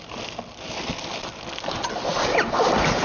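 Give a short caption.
Plastic wrapping crinkling and packing rubbing against cardboard as a heavy boxed miter saw is lifted out.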